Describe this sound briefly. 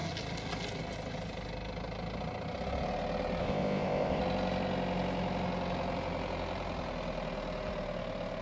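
Diesel engine of a Toyota 7FDF20 forklift running, its speed rising and falling as the truck drives and raises its mast.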